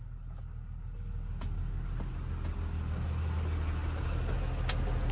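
Diesel engine of a 2006 Blue Bird Vision school bus idling, heard from inside the bus as a steady low hum that grows steadily louder. A sharp click sounds once near the end.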